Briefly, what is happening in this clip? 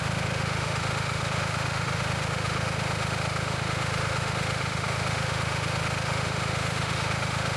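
Farm tractor engine idling steadily, a low even drone.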